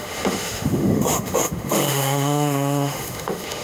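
Metal tongs clicking and scraping on a sheet pan as a smoked brisket is lifted and laid onto butcher paper. Halfway through, a man's low hum of effort is held for about a second.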